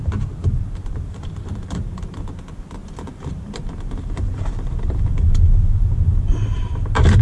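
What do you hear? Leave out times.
Small screwdriver tips scraping and clicking against a plastic trim cap as it is pried out of a truck door-handle recess. Scattered light clicks and taps.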